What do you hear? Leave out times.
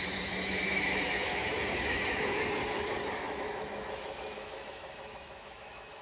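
A pair of Class 350 Desiro electric multiple units running along the platform and drawing away, with a high whine over the rail noise.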